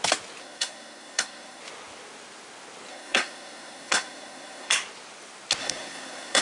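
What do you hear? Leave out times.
Chopping.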